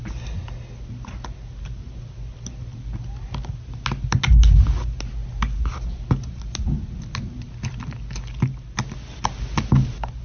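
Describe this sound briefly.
Fluffy slime being poked and squeezed by fingers, giving irregular small wet clicks and pops.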